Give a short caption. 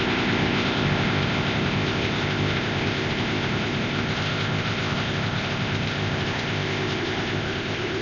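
Piper Cherokee's piston engine and propeller running steadily, heard inside the cockpit through a microphone in the pilot's headset ear cup.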